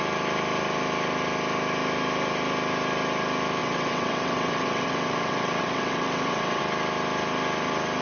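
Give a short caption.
Small airbrush compressor running with a steady hum, with the hiss of air and paint spraying from the airbrush.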